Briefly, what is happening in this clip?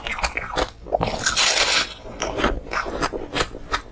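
Close-miked biting and chewing of ice: dense, continuous crunching and cracking as chunks are bitten off and ground between the teeth.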